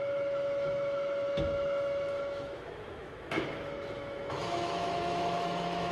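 Laboratory materials-testing machine running with a steady, high machine whine, and one sharp knock about one and a half seconds in. After a click near the middle, a different machine whine with a hiss starts up.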